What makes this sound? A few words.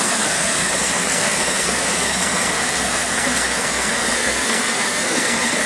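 stream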